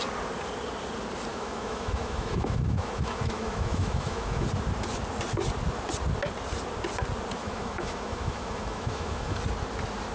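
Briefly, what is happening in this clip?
Honeybees buzzing around an opened wooden hive, a steady hum, with scattered sharp wooden clicks and knocks as the hive boxes and frames are handled.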